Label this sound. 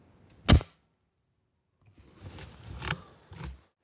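rifle shot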